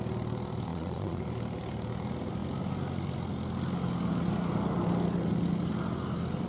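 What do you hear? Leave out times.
John Deere tractor's diesel engine running steadily under load while it drives a rotavator puddling a flooded paddy field.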